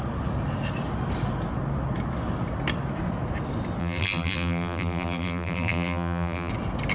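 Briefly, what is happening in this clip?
Plastic scale-model fuselage being handled, with a few light clicks and faint rubbing over a steady low hum.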